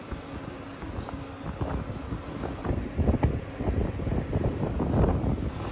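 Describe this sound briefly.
Vehicle engine running steadily with a constant hum, under heavy wind buffeting on the microphone.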